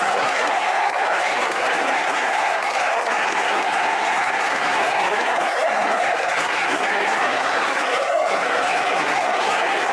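Audience applauding steadily, with voices shouting and whooping over the clapping.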